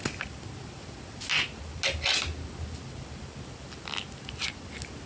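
Small plastic slime containers being handled and opened: a series of sharp clicks and snaps, loudest about one to two seconds in, then a few lighter clicks as a metal spatula works in a small jar.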